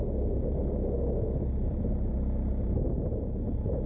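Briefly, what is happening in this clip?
BMW R1250GS Adventure's boxer-twin engine running steadily as the motorcycle is ridden, a constant low rumble mixed with a rushing noise that swells and eases a few times.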